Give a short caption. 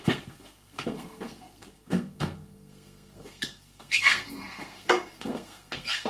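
Handling noise while swapping acoustic guitars: a scatter of light knocks, bumps and rustles as one guitar is put down and another is picked up, with movement around a small room.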